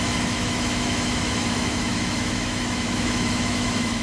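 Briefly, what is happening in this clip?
Weber KLE 2000 wide belt sander running with a loud, steady hum and whine.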